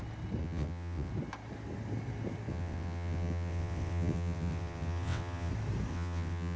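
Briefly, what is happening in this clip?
Heavy diesel engines of a wheel loader and a dump truck idling close by, with a few sharp metal clinks as the tow chain is handled.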